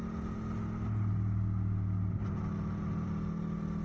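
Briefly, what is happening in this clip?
Yamaha MT-07's 689 cc parallel-twin engine running under way at fairly steady revs.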